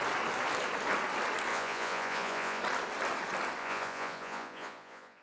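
Crowd applause, many hands clapping steadily, fading out near the end and then cutting off abruptly.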